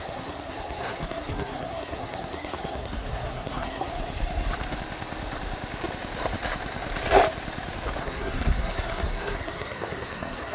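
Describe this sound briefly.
Honda Shadow 750's V-twin engine running at low revs as the motorcycle rolls slowly over gravel, with one sharp knock late on.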